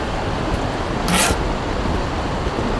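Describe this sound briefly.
Steady rushing noise.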